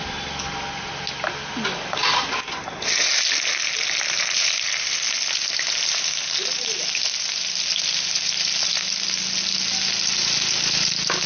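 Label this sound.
frying onions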